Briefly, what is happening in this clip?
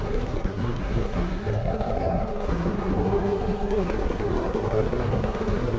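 Kawasaki ZX-10R inline-four engine at highway cruising speed, its note steady over heavy wind rush.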